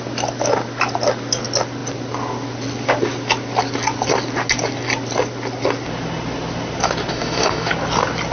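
Close-miked chewing of raw sashimi: irregular wet mouth clicks and smacks, over a steady low hum.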